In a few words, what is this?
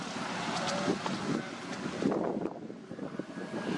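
wind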